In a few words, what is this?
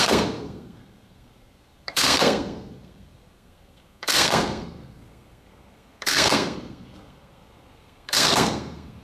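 airsoft rifle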